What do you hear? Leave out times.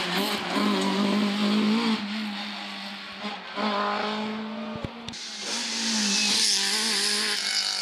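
Two rally cars at full speed on a tarmac stage, one after the other. Each engine revs hard and its pitch climbs and drops through the gears; the sound swells loudest as each car passes close.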